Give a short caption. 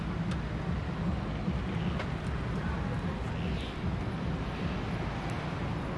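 Steady street ambience of road traffic, with a constant low rumble underneath.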